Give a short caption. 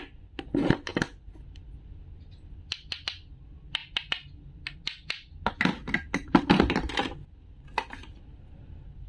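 Hard plastic toy fruit pieces handled and tapped together, giving a scattered series of sharp clicks and knocks.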